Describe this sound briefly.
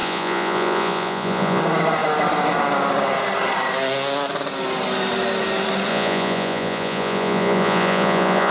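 Rotax Max 125 cc two-stroke kart engines running as the karts leave the pits, a dense noisy sound.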